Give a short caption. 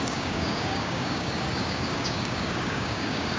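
Steady outdoor ambience: an even rushing background noise with faint, scattered bird chirps and a few light clicks.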